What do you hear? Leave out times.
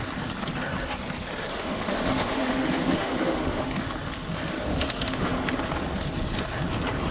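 Mountain bike ridden fast on a dirt singletrack: knobby tyres rolling over the trail with a steady hum, the bike rattling and knocking over bumps, and wind buffeting the microphone.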